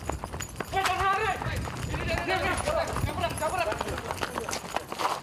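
Men's raised voices shouting over hurried footsteps and the scuffle of a struggle on the ground.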